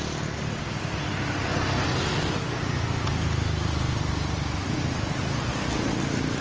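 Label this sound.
siren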